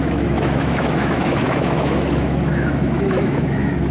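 Steady waterside ambience of wind and water, with a continuous low engine hum from a passing boat.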